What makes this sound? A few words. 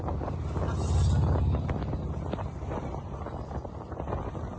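motorcycle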